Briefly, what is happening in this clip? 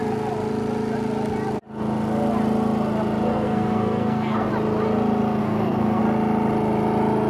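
A small gasoline engine running steadily at a constant pitch.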